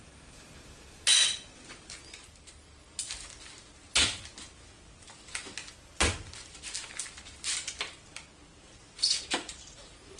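Sharp clinks and knocks of a Japanese matchlock gun (tanegashima) being handled upright. The loudest comes about a second in, with two more strong ones a few seconds apart and a run of lighter taps near the end.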